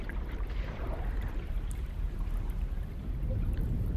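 Steady low rushing water noise with a deep rumble, like underwater or aquarium water ambience, with no distinct events.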